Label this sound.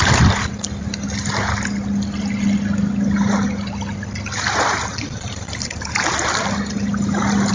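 waves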